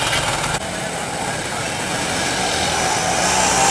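Busy city street traffic: a steady mix of running bus, auto-rickshaw and motorcycle engines. The sound changes abruptly under a second in.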